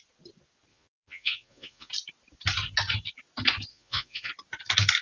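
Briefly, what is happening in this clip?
Typing on a computer keyboard.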